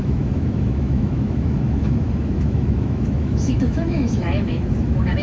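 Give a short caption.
Steady low rumble of an Airbus A330's cabin noise during descent, engine and airflow noise heard from a passenger seat.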